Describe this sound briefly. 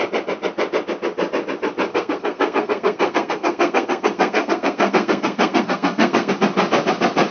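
Steam locomotive No. 9351 working a passenger train under steam, its exhaust beating in a rapid, even rhythm.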